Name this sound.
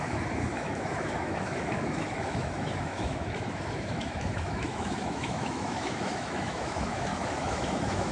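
ocean waves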